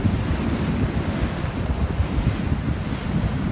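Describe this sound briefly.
Rough sea surf breaking and washing over rocks.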